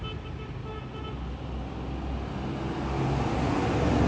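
Road traffic: a motor vehicle running nearby, its low rumble growing steadily louder over the last few seconds.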